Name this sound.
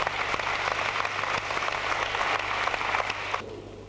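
applause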